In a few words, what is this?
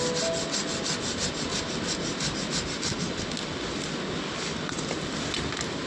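hand saw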